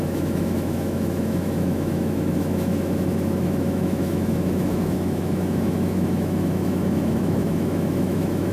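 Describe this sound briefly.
Steady engine and road noise of a Mitsubishi Pajero Mini under way, heard from inside the cabin as a low drone.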